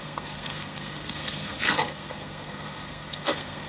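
Test leads being handled and plugged into a bench power supply's output terminals: two sharp clicks, the second about a second and a half after the first, over a faint steady hum.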